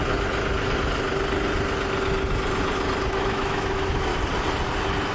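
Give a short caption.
John Deere 5310 tractor's three-cylinder diesel engine running steadily at low revs as the tractor creeps up steel loading ramps onto a truck bed.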